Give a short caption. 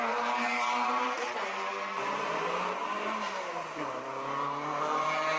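Competition rally and hill-climb cars accelerating hard, engines revving up and dropping back again and again as they shift through the gears.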